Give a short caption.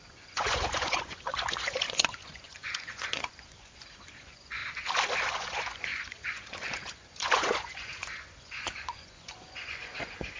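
Crickets chirping in a steady, pulsing high trill, broken by several bursts of camp-work handling noise.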